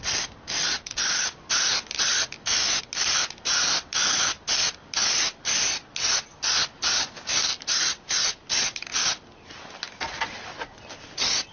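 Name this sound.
spray can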